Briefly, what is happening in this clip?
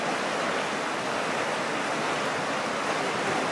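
Steady, even rush of flowing water, with no distinct splashes.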